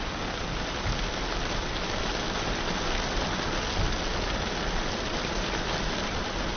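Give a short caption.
Steady rain falling hard on surfaces, an even hiss throughout.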